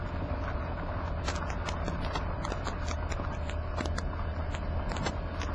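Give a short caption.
Road noise from beneath a Nissan Kix driving on an unpaved road: a loud, steady low rumble of the tyres and wind under the car, with a steady hum and frequent sharp clicks of grit and small stones striking the underbody.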